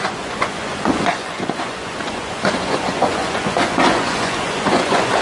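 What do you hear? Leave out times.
Hands working on a cardboard box.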